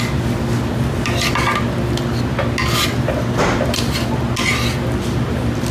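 Salad servers tossing cubed raw fish and chopped vegetables in a wooden bowl: irregular clicks and scrapes as the servers knock against the wood. A faint steady low hum sits underneath.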